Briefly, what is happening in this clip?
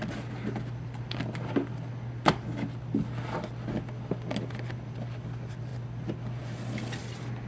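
Padded paper mailer crinkling and rustling as it is handled and emptied, with scattered sharp clicks and knocks of plastic-sleeved trading cards being set down on a table. A steady low hum runs underneath.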